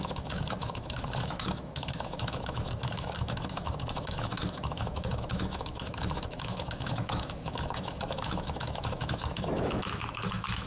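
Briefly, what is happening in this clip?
Steady typing on a fully lubricated Marspro mechanical keyboard with Shooting Star silent red linear switches: soft, muted keystrokes with no spring ping.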